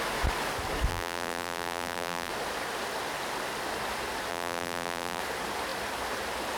Byker Bridge, Newcastle upon Tyne, UK - Ouseburn River
Walking Festival of Sound
13 October 2019
Ouseburn River
13 October, ~15:00